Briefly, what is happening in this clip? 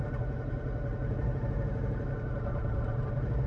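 Motorcycle engine running steadily, its pitch staying nearly level throughout.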